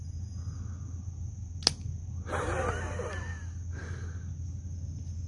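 A single sharp click about one and a half seconds in as the blade of a stag-handled Cobratec folding pocketknife is opened, followed by about a second of softer rough handling noise. Crickets trill steadily in the background.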